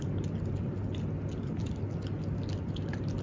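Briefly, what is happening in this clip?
Italian greyhound puppy gnawing and chewing a dental chew stick, many small irregular crunching clicks of teeth on the chew.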